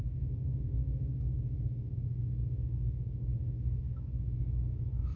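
A steady low hum of room tone, with one short sharp click near the end.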